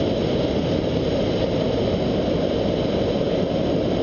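Hot air balloon's propane burner firing overhead: a loud, steady rushing noise with no break.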